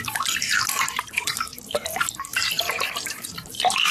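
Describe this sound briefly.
Water drops falling into water, dripping and splashing irregularly in short bursts.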